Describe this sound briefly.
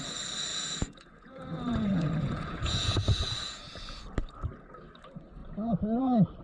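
Scuba diver breathing through a regulator underwater.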